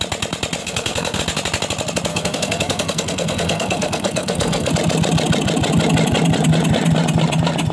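Single-cylinder Petter-type stationary diesel engine running just after start-up, a steady rapid chugging of about eight firing beats a second.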